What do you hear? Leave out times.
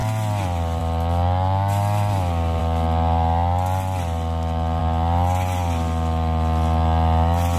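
Backpack brush cutter's small engine running under load while cutting tall grass.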